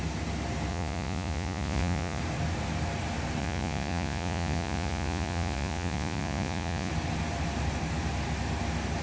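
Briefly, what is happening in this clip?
1970 Oldsmobile 442's 455 V8 idling steadily.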